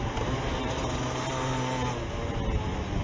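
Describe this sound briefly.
Rotax DD2 kart's 125 cc single-cylinder two-stroke engine under race load, heard from the driver's seat. The revs repeatedly climb and fall, with a few sudden jumps and drops in pitch.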